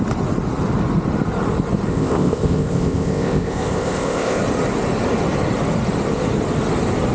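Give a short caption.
Steady low noise of an electric scooter ride: wind and road noise on the microphone, with faint steady tones from the scooter running under it.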